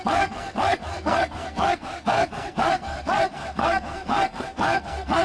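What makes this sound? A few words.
chanting crowd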